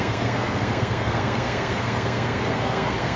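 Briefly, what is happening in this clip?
Heavy rain falling in a steady hiss, with a low hum of road traffic underneath.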